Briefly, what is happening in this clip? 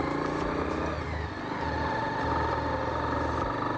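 Motorcycle engine running as the bike is ridden along a dirt track.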